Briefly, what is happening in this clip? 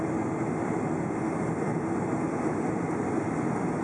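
Steady cabin roar of a Boeing 747-400 on final approach, heard from a seat over the wing: its Rolls-Royce RB211 turbofans and the rush of air over the extended flaps, unchanging throughout.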